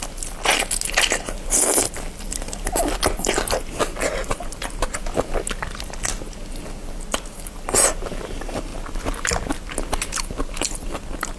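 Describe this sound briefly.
Close-miked biting and chewing of whole raw chili-marinated shrimp, the shells crunching in frequent sharp crackles.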